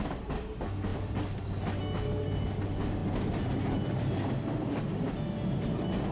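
Passenger train running, its wheels clicking over the rail joints, with the noise of the moving carriage heard from beside an open door.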